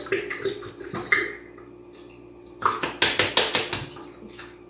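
Coconut milk poured from a small glass bottle into a plastic blender jar, splashing and glugging in irregular spurts. There is a louder run of splashes and knocks about two and a half seconds in, over a faint steady hum.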